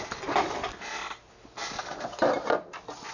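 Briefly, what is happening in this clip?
Handling noise: a soldering iron rubbing and scraping against its plastic iron holder as it is pulled out, in several short bursts.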